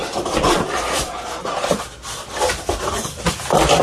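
Cardboard shipping box being opened by hand: irregular rustling and scraping of the flaps, with short knocks, the loudest about three and a half seconds in.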